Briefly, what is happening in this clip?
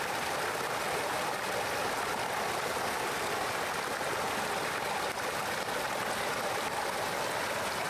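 Steady rushing of water spouts pouring into a spring-fed pool, an even, unbroken splashing hiss.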